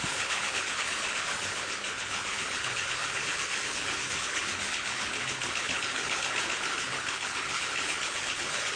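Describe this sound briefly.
Mamod SL2 live-steam locomotive running along the track pulling two wagons: a steady hiss of steam exhaust with fast, even chuffs.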